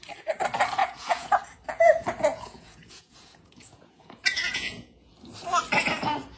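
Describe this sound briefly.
A baby giggling and laughing in short fits, with brief pauses between them.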